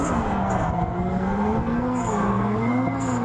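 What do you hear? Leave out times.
A drift car's engine revving up and falling back over and over.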